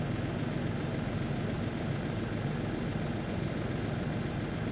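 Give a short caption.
New Holland compact tractor's diesel engine idling steadily.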